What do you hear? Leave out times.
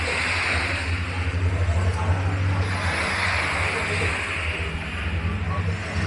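A steady low motor drone runs throughout.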